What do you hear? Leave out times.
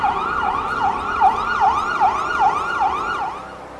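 Emergency vehicle siren in a fast yelp.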